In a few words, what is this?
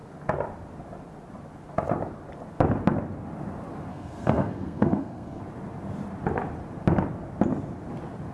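fireworks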